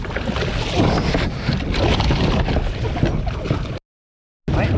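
Water splashing as a gaffed dorado thrashes at the surface beside the boat, over wind buffeting the microphone. The sound cuts out abruptly for about half a second about four seconds in.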